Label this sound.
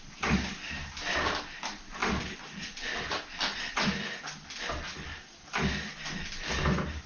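resistance band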